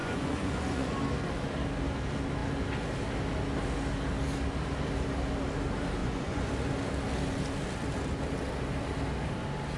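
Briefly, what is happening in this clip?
Diesel engines of heavy earthmoving machinery, a bulldozer and dump truck, running steadily with a continuous low drone.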